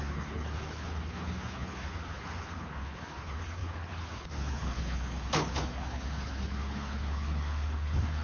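Steady low rumble of road traffic from a busy street, with a sharp knock about five seconds in.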